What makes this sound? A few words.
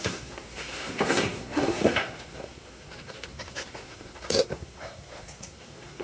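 dog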